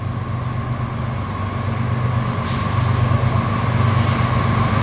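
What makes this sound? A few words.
freight train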